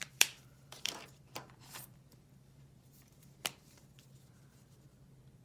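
Caliart art markers being capped, uncapped and set down on a table: a loud click about half a second in, a few softer clicks and rustles over the next two seconds, and one more sharp click around three and a half seconds in.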